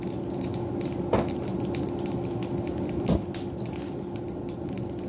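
Bacon fat sizzling with scattered crackles in a cast-iron skillet as lumps of bacon grease melt, with a couple of sharper pops. A steady hum from a food dehydrator runs underneath.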